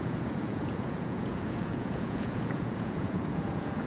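A steady low rumble with no distinct events: a large cruise ship passing close by on the water.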